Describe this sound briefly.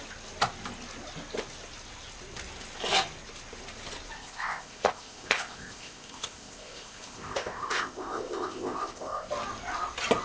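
Chickens clucking.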